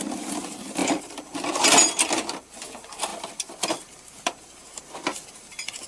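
Paper banknotes being leafed through and counted by hand: a run of short, crisp flicks and rustles.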